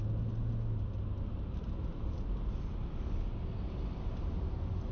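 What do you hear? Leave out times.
Cabin noise of an Audi A6 C6 with a 2.4-litre V6 petrol engine cruising on a motorway: a steady low drone of engine and tyre rumble heard from inside the car.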